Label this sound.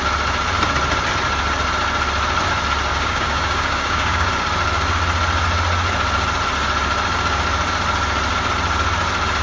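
diesel truck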